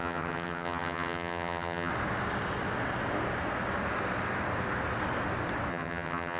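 Diesel engine of a Hitachi Zaxis 870 hydraulic excavator running steadily while the long-reach boom swings and raises its clamshell grab. It is a low, even engine hum under a constant rushing background noise.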